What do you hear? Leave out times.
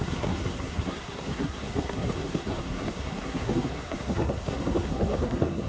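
Moving passenger train heard from an open coach door: a steady rumble and clatter of wheels on the rails, with wind buffeting the microphone.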